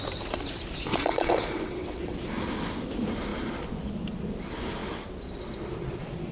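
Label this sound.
bird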